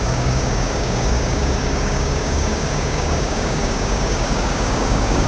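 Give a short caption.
Steady street noise: a low engine rumble under an even hiss, with no sharp events.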